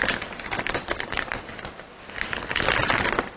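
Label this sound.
plastic packaging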